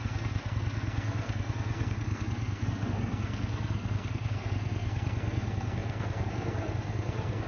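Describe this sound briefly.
2004 Aprilia Tuono 1000's 998 cc V-twin engine idling steadily.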